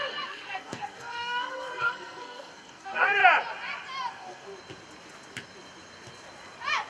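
Several shouted calls from players and coaches across a football pitch, one held call early on, the loudest shout about two and a half seconds in and another near the end, over a low steady outdoor background.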